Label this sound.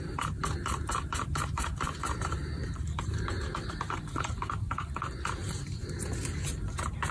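paint stirring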